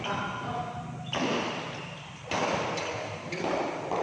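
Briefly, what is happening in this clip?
Badminton rally in a sports hall: several sharp racket hits on the shuttlecock.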